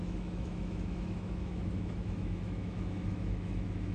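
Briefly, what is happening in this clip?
Farm tractor engine running steadily as the tractor drives along, heard from inside its cab.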